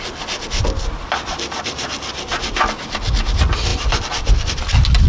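Small stiff-bristled Meguiar's detailing brush scrubbing caked grease off the metal underside of a car bonnet around the hinge, in quick repeated strokes. A low rumble builds beneath the scrubbing and is loudest near the end.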